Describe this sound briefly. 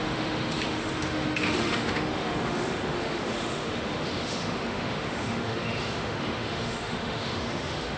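Birds chirping over a steady background hiss.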